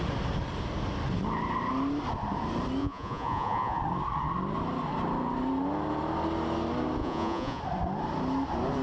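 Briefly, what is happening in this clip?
Fox-body Mustang's 5.0 (302) V8 revving up and down hard again and again through a drift, with tyres squealing and skidding throughout, heard from the hood.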